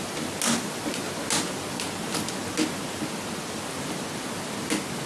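A few faint, sharp clicks and ticks of a small screwdriver and screws being worked at a laptop's screen hinges, spread unevenly, the loudest about half a second and one and a half seconds in.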